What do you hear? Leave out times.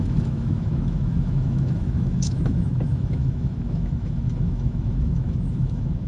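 Car driving slowly on a rain-soaked road, heard from inside the cabin: a steady low rumble of engine and tyres on wet tarmac, with a few faint clicks.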